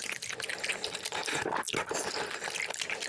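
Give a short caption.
Close-miked eating sounds of black-bean-sauce noodles and rice: constant wet chewing and lip smacks, with three longer, louder slurps spread through.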